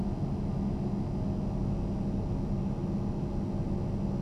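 John Deere 200LC excavator's diesel engine running steadily, a constant low drone heard from inside the operator's cab.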